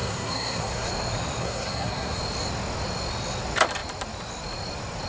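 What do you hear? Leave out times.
Insects chirping in short repeated high pulses over a low, steady rumble.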